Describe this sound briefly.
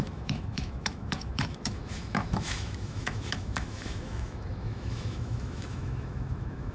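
Hammer blows on a hard encrusted lump resting on a wooden stump, struck to crack it open.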